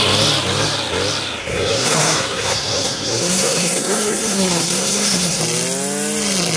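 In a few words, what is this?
brushcutter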